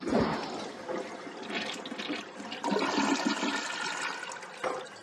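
Toilet flushing: a rush and gurgle of water that cuts off suddenly near the end.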